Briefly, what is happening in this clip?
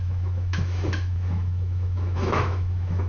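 A folding knife slitting the packing tape on a cardboard box: faint scraping and handling of the box.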